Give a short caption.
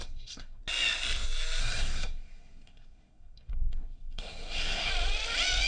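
Electric drill boring a small hole in an aluminium enclosure.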